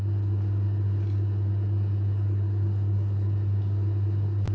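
Steady low hum from some machine or electrical source, even and unchanging, with a single sharp click near the end.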